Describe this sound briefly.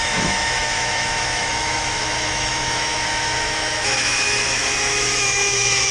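Electric rotary polisher running steadily with a high motor whine as its pad works stains off window glass.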